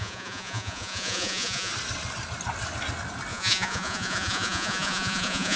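A vehicle engine running at idle, a steady low throb, with a brief sharp click about three and a half seconds in.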